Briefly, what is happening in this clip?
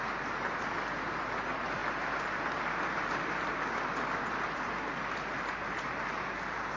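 An audience applauding: a long, steady round of clapping that slowly fades.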